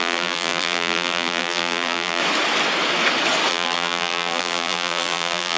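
Steady rushing ambient noise with a few faint, scattered clicks.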